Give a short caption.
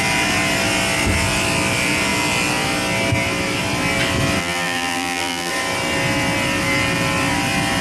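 Victory handheld electrostatic sprayer running with a steady motor whine while misting disinfectant.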